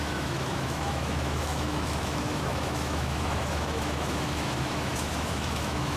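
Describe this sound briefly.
Steady background noise of a covered station exit and hospital drop-off area: a strong low machine hum with an even hiss over it and a few faint clicks.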